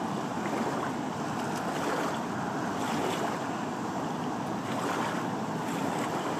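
Fast water rushing and splashing over a small waterfall: a steady rushing noise that swells slightly a few times.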